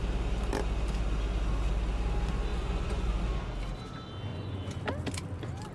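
A car's low, steady engine hum with street noise, fading out a little before halfway. Near the end a seatbelt is pulled out across the seat, with a run of short clicks and rustles.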